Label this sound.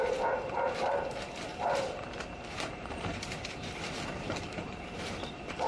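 dog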